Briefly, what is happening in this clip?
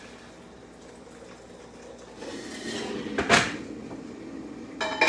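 China and cutlery clinking and knocking while tea is made.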